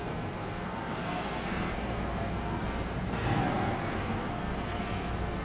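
Steady ice-arena background noise during a hockey game: a constant low hum under an even wash of distant rink sound, swelling briefly about three and a half seconds in.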